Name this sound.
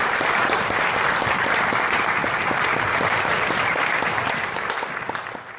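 audience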